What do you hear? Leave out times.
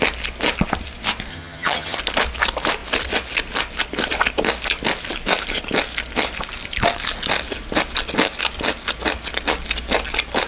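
Close-miked eating sounds.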